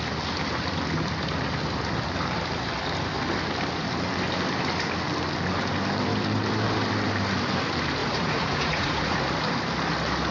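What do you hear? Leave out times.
Steady rain and floodwater noise.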